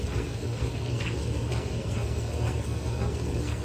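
Spin-on oil filter being turned onto its mount by hand, with a few faint light scrapes and clicks, over a steady low hum.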